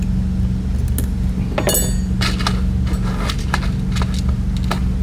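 Small metal tools and drone parts clicking and clinking on a silicone work mat. About one and a half seconds in, metal tweezers are set down with a brief metallic ring, followed by a run of light clicks from handling the drone frame, over a steady low hum.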